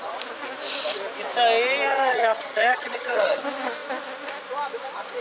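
Honeybees buzzing in numbers around an opened hive, with single bees flying close past, their buzz rising and falling in pitch as they come and go.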